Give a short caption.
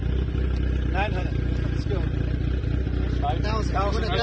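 Car engine running at a steady idle close by.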